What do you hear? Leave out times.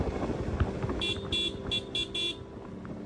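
Motorcycle engine running as it is ridden, its pitch stepping up and down with speed and gear changes.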